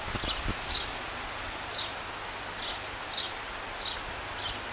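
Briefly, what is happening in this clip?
Wind hissing steadily through foliage.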